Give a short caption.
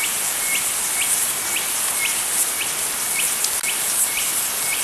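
Bush ambience: a steady high-pitched drone of insects.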